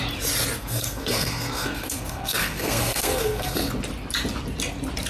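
Close-up eating sounds of people eating by hand: chewing and mouth smacking, with many small clicks and taps of fingers and food on plates.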